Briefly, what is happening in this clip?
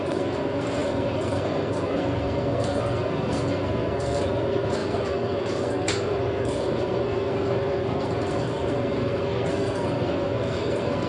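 Steady hum of running shop machinery, overlaid with light metallic clicks and ticks as a lathe drawbar is spun in by hand.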